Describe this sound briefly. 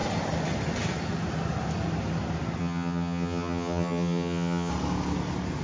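Motor vehicle traffic.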